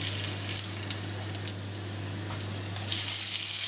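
Oil sizzling in a frying pan under a placinda, a flat cheese-filled pie, with a few light clicks. The sizzle grows clearly louder about three seconds in, as the pie is turned over onto its unfried side in the hot oil.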